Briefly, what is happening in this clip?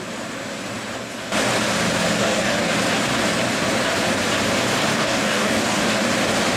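Mereen-Johnson rip saw line with its FastTrack infeed conveyor running: steady machine noise from the rollers, chain feed and saw.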